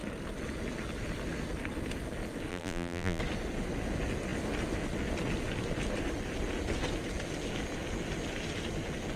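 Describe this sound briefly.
Mountain bike rolling fast down a dirt and gravel track: a steady rush of tyre and wind noise, with rattles and clicks from the bike over bumps.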